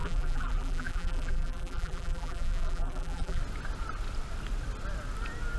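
Kayak being paddled on calm water: paddle strokes and water against the hull, under a steady low wind rumble on the bow-mounted camera's microphone.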